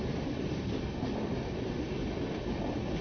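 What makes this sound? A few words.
train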